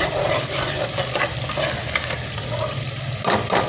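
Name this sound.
cooking pot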